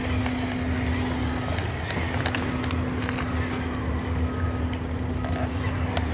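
Electric RC rock crawler's motor and gearbox whining steadily as it crawls over loose stones, with scattered clicks and clatter of rocks under the tyres. The whine drops out briefly a little after one and a half seconds in.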